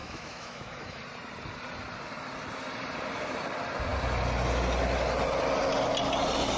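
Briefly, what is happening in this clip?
Toyota Land Cruiser's 4700 cc V8 engine running as the vehicle drives up through snow toward the listener, with tyre noise on the snow.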